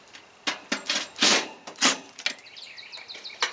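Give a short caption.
Cordless drill driving screws into a window air conditioner's sheet-metal top rail in short bursts, with sharp clicks and knocks of metal in between. The screws are stripped and won't tighten. Birds chirp faintly in the background.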